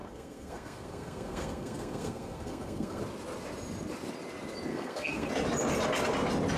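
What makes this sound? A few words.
train wheels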